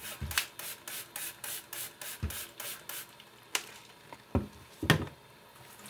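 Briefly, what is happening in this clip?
Wet car sponge squeezed and worked in rubber-gloved hands under a running tap.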